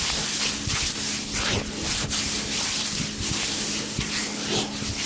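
Hands rubbing in quick repeated massage strokes, about three to four a second, close to the microphone. A steady low hum runs underneath.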